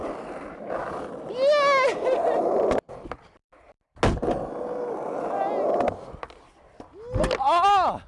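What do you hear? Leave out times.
Skateboard wheels rolling on smooth asphalt, broken by sharp pops and clacks of the board on ollies and landings.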